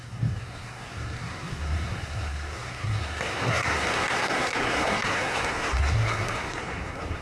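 Audience applauding in a large hall. The clapping swells about two and a half seconds in, is loudest a couple of seconds later, and fades toward the end.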